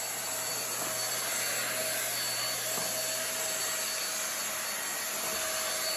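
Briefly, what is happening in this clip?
Scattered clicks and knocks.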